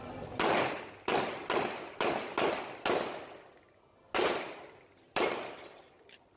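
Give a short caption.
Handgun firing during an IPSC stage run: about twenty sharp shots, many in quick pairs, in strings separated by short pauses, each with a brief echo.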